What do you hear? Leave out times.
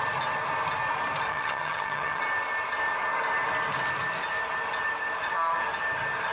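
Model railroad freight train rolling slowly along the layout track, with a steady high whine and a light rolling rattle.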